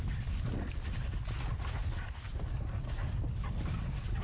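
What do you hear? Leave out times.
Wind buffeting an action camera's microphone as a mountain bike rides a wet, boggy moorland track, with the bike rattling over rough ground and the tyres splashing through mud and puddles.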